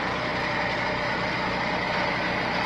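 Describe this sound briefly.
Honda GX petrol engine of a plate compactor running at a steady speed, with no change in pitch or level.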